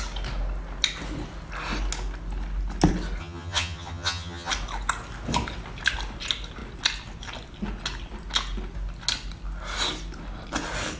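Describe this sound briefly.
A person chewing small octopus in sauce close to the microphone: wet chewing and sucking at the tentacles, with many short sharp mouth clicks.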